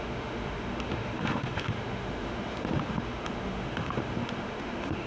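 Light, irregular clicks and taps of hands handling a plastic action-camera mount and a motocross helmet shell, over a steady hiss.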